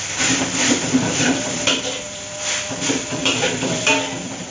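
Fried rice being stir-fried in a pan: a spatula scraping and knocking against the pan over a steady sizzle, with a few sharp clinks.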